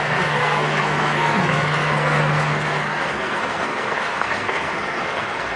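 Audience applauding steadily, easing off slightly toward the end. A faint low hum runs beneath the clapping and stops about halfway through.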